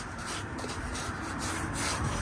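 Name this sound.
paintbrush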